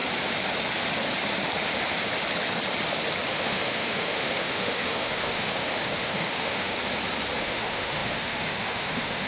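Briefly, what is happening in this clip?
Basin fountain's row of low water jets splashing into the shallow pool, a steady rushing of water.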